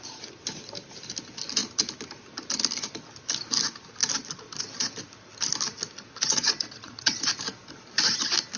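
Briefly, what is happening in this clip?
Stainless steel wing corkscrew being twisted into a bottle through a plastic top, making a run of irregular small clicks and scrapes of metal on plastic.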